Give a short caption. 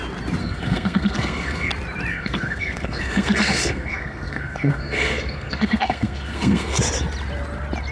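Goats bleating now and then, with scattered short knocks and scuffs.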